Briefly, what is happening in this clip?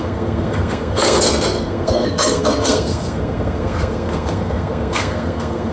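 Matches being struck on a matchbox to light a gas stove burner: a string of short scratches and clicks.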